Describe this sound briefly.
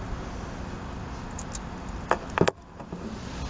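Metal parts handled on a table.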